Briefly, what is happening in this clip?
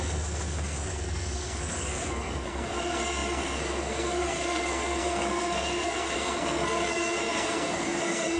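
Amtrak passenger train led by a GE Genesis locomotive approaching and passing close by, a steady low rumble of locomotive and wheels on rails.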